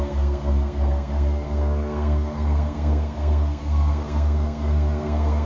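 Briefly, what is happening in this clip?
Twin-engine turboprop heard from its cockpit: the two propellers beat against each other in a regular throb that slowly lengthens.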